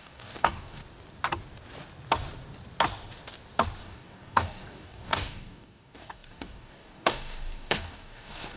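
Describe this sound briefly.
Small axe chopping the side branches off a freshly felled green sapling, limbing it.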